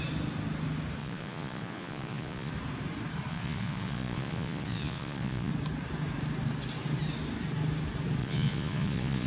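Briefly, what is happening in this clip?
Outdoor ambience.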